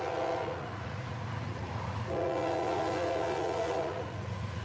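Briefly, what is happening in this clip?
A CSX freight locomotive sounds its air horn in three blasts, the last the longest, each a chord of several tones over the diesel engine's steady low hum. After the horn, the freight cars roll past with rail and wheel noise and one sharp knock.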